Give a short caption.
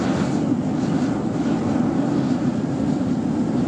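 Waste-oil burner firing into a drum furnace, a steady, loud, low-pitched flame noise as it melts scrap aluminium.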